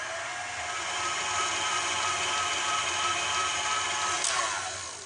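KitchenAid tilt-head stand mixer running at high speed, its flat beater whipping lemon buttercream until light and fluffy, with a steady motor whine. Near the end there is a click and the motor winds down.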